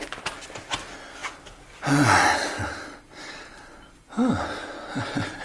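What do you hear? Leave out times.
A man's breathy gasps and sighs over a cup of tea, several falling in pitch.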